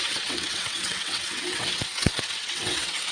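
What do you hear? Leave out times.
Pieces of rice fara sizzling in hot oil in a metal kadai as they fry crisp.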